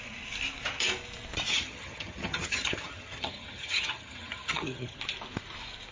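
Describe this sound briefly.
A metal spatula scraping and knocking against a metal wok as pork chops and onion rings are stirred in a soy and oyster sauce. Irregular sharp clacks sound over a steady light sizzle from the pan.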